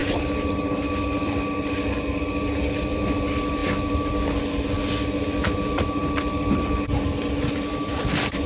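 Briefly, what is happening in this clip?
Mason's trowel scraping and tapping on mortar and stone while stones are bedded into a wall.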